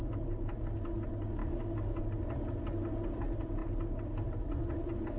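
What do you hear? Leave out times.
Car driving slowly: a steady low engine and road hum.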